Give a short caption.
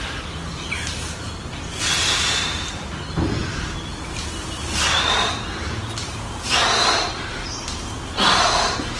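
A man breathing hard through a 20-rep set of barbell back squats.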